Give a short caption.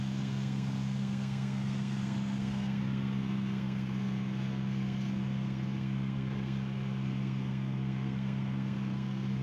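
Light aircraft's piston engine and propeller droning steadily, heard inside the cabin during the landing.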